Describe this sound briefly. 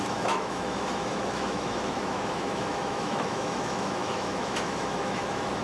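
Steady hum and rush of machinery and ventilation inside a diesel-electric submarine's control room while she is under way, with a few short clicks.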